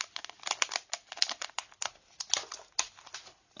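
Clear plastic packaging bag crinkling and crackling in a run of irregular sharp crackles as hands handle and open it. The crackling stops just before the end.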